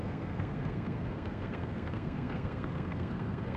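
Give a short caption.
River in spring ice drift: a steady noise of moving water, with faint scattered ticks.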